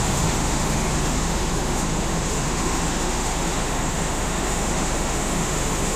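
Bus diesel engines idling, a steady low rumble.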